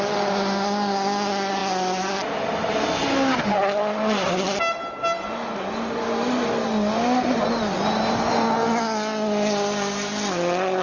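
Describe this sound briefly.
World Rally Cars with 1.6-litre turbocharged four-cylinder engines running flat out past the spectators, the engine note climbing and dropping again and again as they shift gear.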